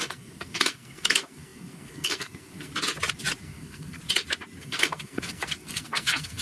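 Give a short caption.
A mortising machine's motor runs steadily with a strong humming tone as its square chisel bit cuts mortises in walnut.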